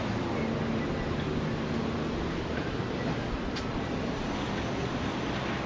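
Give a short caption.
City street traffic: a steady hum of road noise with the low drone of vehicle engines passing and fading on the road.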